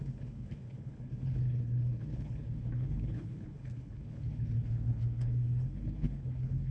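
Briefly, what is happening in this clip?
Off-road SUV engine running at low trail speed, heard from inside the cabin, with a steady low drone and revs rising and falling as it crawls over rough ground, along with a low rumble.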